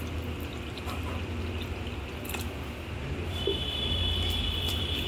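Water poured from a plastic jug into a glass bowl of semolina and curd mix, a soft trickle and splash over a steady low hum. About three and a half seconds in, a faint thin high whine starts and holds steady.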